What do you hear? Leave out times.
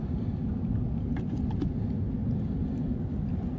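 Steady low rumble of wind buffeting the microphone over rushing spillway water.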